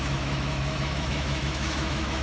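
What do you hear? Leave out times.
Concrete mixer with pump running, a steady low drone that holds constant throughout.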